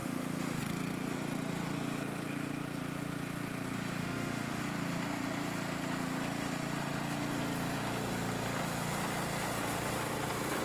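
The small engine of a Texas walk-behind sweeper with a rotary brush, running steadily under way.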